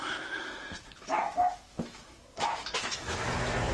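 A dog barking, the loudest bark about one and a half seconds in, followed by steady rustling and scraping noise.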